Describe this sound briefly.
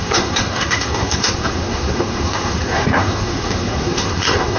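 Scattered small clicks and taps from handling the wooden buttstock of an airsoft RPK and working the screws of its battery buttplate with a screwdriver.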